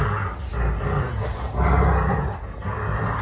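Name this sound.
dog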